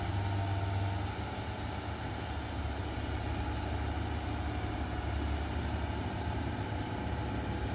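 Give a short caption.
Diesel engines of a Hitachi hydraulic excavator and a dump truck running steadily while the excavator digs and loads soil.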